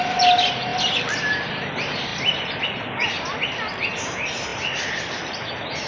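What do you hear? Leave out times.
Many birds chirping and calling together.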